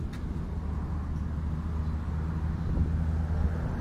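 Foton ETX ten-wheel dump truck's diesel engine idling with a steady low hum. Two light clicks come right at the start.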